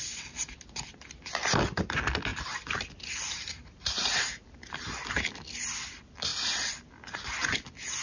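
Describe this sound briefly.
Pages of a CD album's photobook being turned one by one.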